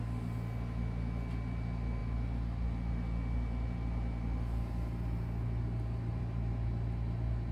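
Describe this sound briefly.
Steady low machine hum that holds an even level throughout, with a few faint ticks scattered through it.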